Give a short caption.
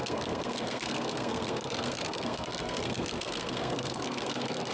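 Rain hitting the windscreen and body of a moving BMW 320d, heard from inside the cabin as a dense, steady spatter of small drop impacts over the car's constant driving noise on the wet road.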